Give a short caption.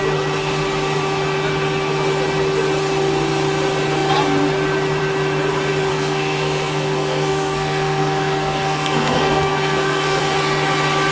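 An engine or motor running steadily at constant speed: a continuous hum made of several steady tones, with no pauses or knocks.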